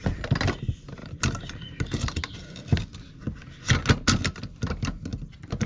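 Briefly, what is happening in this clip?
Irregular clicks, taps and light knocks from the aluminium tubes and plastic fittings of a Thule bike rack being handled and fitted together.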